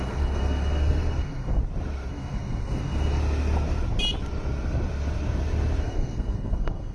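Motorcycle riding down a rough lane, with wind buffeting the microphone in gusty low rumbles over steady road and engine noise. A brief high-pitched tone sounds about halfway through.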